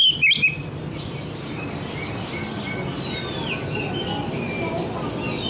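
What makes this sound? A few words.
magpie-robin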